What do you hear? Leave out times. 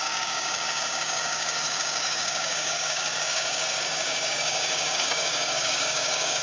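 LEGO Power Functions motor driving the truck's winch through plastic gears, a steady whir as it winds in the string line.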